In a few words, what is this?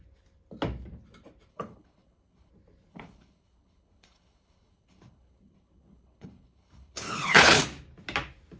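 cordless driver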